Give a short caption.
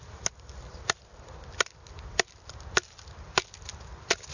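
A Ka-Bar USN Mark 1 knife being driven down through a short log to split it.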